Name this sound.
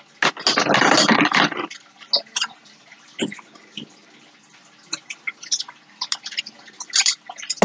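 handling noise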